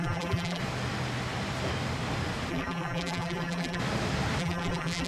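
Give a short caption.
Diesel engine of a Japanese National Railways KiHa 35-series diesel railcar, heard from inside the cabin, running steadily under power with a low hum over rolling noise as the railcar pulls away from a station.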